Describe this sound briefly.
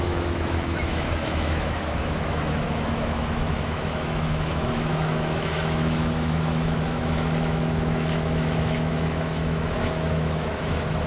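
Pitts aerobatic biplane's piston engine and propeller droning in flight.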